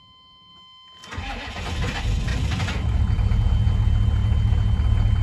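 A 1996 GMC K3500's 6.5L diesel V8 cranks and catches, starting a little under one and a half seconds in, then settles into a steady idle. This is a test start after swapping the injection-pump driver module connection, done to find the cause of a hard start and rough running.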